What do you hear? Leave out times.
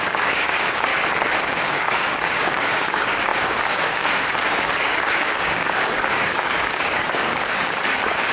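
Concert-hall audience applauding steadily.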